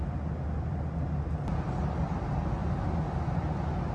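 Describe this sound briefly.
Steady cabin noise of a Boeing 737 in flight: a low rumble of engines and airflow.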